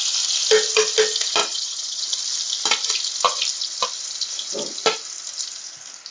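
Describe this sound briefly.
Chopped onions and green chillies dropped into hot oil in a kadai.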